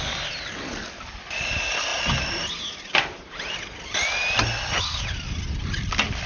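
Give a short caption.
Small electric RC buggy driven hard: its motor whines, quickly rising and falling in pitch with the throttle, with scattered knocks from landings and tumbles over a low rumble.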